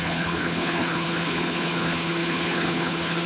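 Vacuum tanker's engine and vacuum pump running steadily, a constant low hum with a rushing hiss over it, as the suction hose draws sludge out of a septic tank.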